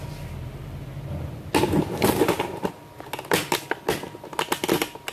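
Brown kraft pattern paper rustling and crinkling in bursts as it is handled and positioned, starting about a second in, with a few sharp clicks among the rustles.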